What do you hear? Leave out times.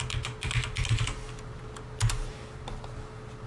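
Typing on a computer keyboard.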